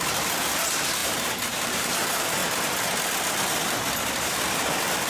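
Commercial door operator's motor running to lower the door, with a loud, steady clattering rattle from the drive and door, starting suddenly as the operator is switched on. The door is being run to its down limit to test the limit-switch setting.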